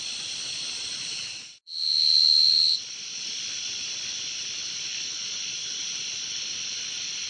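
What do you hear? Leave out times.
A steady chorus of crickets calling after rain, a high even trill.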